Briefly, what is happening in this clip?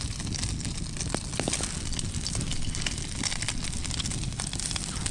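Wood campfire crackling and popping under a pan.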